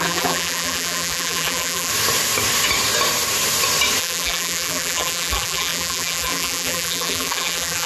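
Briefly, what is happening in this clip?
Food sizzling in a frying pan while it is stirred, with scrapes and clicks of the utensil against the pan.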